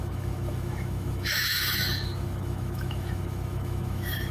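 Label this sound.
breathing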